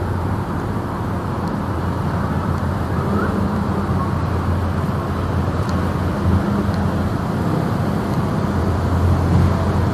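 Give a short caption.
Cars idling and moving slowly past close by, over a steady low hum.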